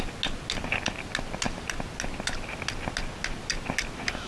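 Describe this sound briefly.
A rock chopping at oyster clusters on a concrete piling, breaking the shells loose.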